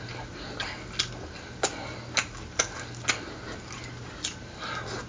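Close-up eating sounds: wet mouth clicks and smacks from chewing pork chop in gravy, irregular sharp clicks about two a second over a low steady hum.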